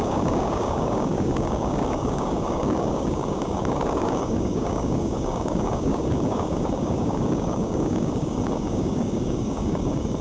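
Loud, steady wind rush over the microphone of a wing-mounted action camera on a flying RC plane.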